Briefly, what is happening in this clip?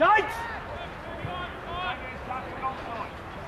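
Players and onlookers shouting short calls at a tackle on a football ground.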